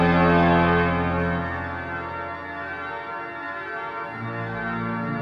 Pl. Saint-Sernin, Toulouse, France - organ